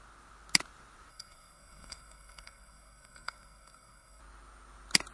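Two sharp computer mouse clicks, one about half a second in and one near the end, with a few soft keyboard key taps between them as a short word is typed. A faint steady hiss runs underneath.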